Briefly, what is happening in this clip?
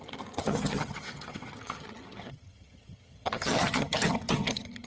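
A car tyre crushing a series of objects in several separate bouts.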